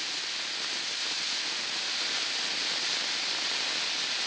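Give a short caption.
A small Standard Fireworks Traffic Cones fountain burning with a steady rushing hiss as it throws up its shower of silver sparks.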